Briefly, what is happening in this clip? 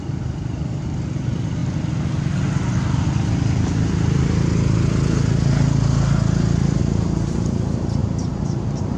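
Road traffic.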